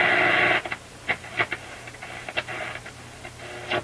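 Marconi 201A tube radio's speaker giving out a loud burst of buzzing static for about a second. A few sharp clicks and softer crackle follow as the band switch is turned from shortwave to AM.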